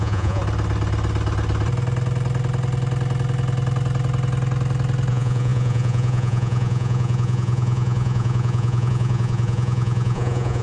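Bukh DV20 two-cylinder marine diesel running steadily on freshly fitted rubber motor mounts. Its speed steps up about one and a half seconds in, then shifts again near the end. It runs smoothly with little vibration.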